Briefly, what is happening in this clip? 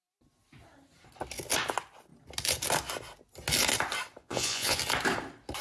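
Kitchen knife cutting asparagus spears on a wooden cutting board.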